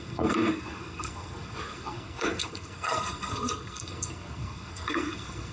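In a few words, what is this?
kitchenware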